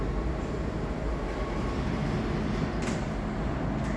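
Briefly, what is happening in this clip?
R46 subway train pulling into the station: a steady rumble of wheels on the rails.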